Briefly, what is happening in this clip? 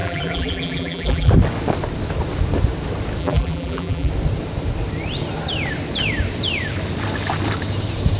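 A steady outdoor insect chorus, a continuous high buzzing, with a few short falling whistled calls.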